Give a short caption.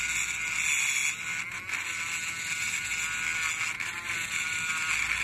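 Handheld rotary tool with a small cutting bit running at high speed, routing into cedar wood with a steady high-pitched whine.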